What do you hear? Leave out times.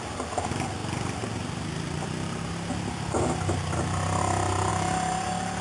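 Vehicle engines running nearby in a race-track pit area, with a steady low engine note throughout.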